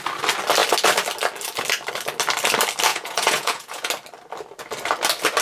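Scissors working at a plastic tie that holds an action figure in its clear plastic blister tray: a rapid run of small snips and clicks with crinkling of the tray, pausing briefly about four seconds in.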